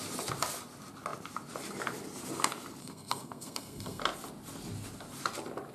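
Sheet of 80 g/m² office paper being folded and pressed flat by hand on a wooden tabletop: faint, scattered rustles and small crinkles of the paper.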